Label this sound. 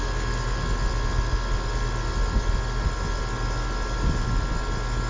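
machine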